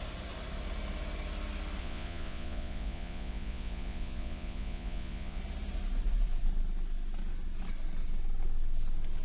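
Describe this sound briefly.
Car engine running at raised revs with the accelerator pressed, warming up after a cold start.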